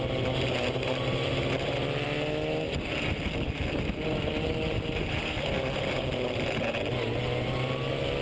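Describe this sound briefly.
Vintage open-wheel race car's engine, heard onboard, running at full throttle.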